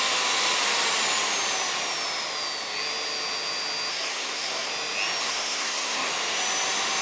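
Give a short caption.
Makita RP2303FC 2100 W plunge router's motor running at high speed with a steady whine.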